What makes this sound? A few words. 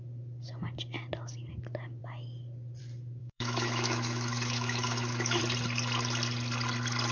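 water pouring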